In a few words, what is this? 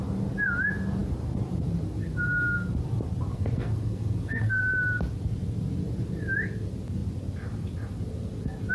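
whistling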